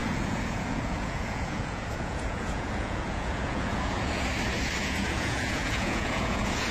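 Outdoor street noise: a steady rumble of road traffic, with a hiss that grows louder about four and a half seconds in as traffic passes closer.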